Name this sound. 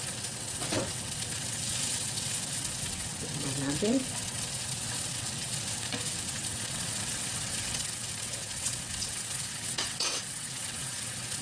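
simmering sauce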